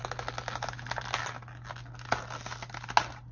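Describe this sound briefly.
Cardboard backing card of a toy blister pack being torn and peeled away from its plastic blister. It comes as irregular stretches of ripping and crinkling, broken by sharp clicks.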